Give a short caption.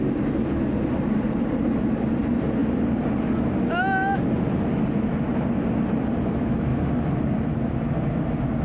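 Athens metro train running through a tunnel, heard from inside the carriage: a steady, loud rumble of wheels on rails and traction motors that builds slightly as the train goes on.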